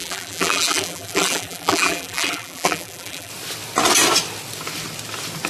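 A spoon stirring and scraping a thick mung dal paste around a non-stick kadhai, mixing in freshly added chilli powder, in a series of short, separate scraping strokes against the pan.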